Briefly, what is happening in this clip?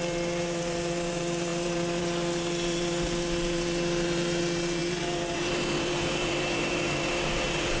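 Hammer A3 31 jointer-planer running on the jointer side, its cutter block spinning with a steady hum of several fixed tones.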